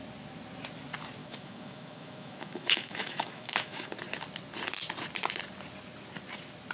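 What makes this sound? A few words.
slime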